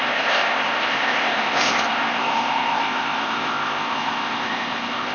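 Utility work trucks' engines idling with a steady, constant hum.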